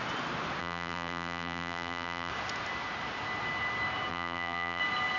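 Dutch automatic level-crossing warning bells starting to ring, their steady high tones joining one after another, with more coming in about four seconds in. This is the warning phase before the half-barriers lower. A steady outdoor rush runs underneath, with a low hum in the first two seconds.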